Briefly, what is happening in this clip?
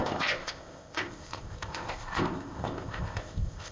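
Metal clicks and clanks of a sawmill's outrigger leveling leg being set up and its trailer-jack crank turned.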